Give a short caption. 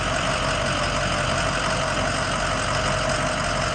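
Ford 6.0L V8 diesel engine idling steadily.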